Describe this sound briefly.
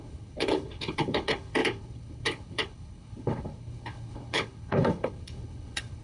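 Metal clicks and scrapes of a small pry tool working the retaining clip on a hood gas strut's ball-socket end.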